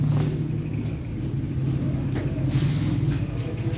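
A steady low mechanical drone from an engine or motor.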